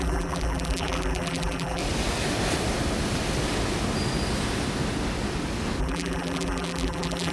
Сквер им. Стальского, Махачкала, Респ. Дагестан, Россия - Caspian Sea
Beach "Moon Coast"